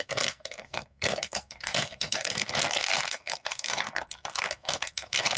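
Clear plastic packet crinkling and crackling as it is worked open by hand, with busy clicks and rustles throughout.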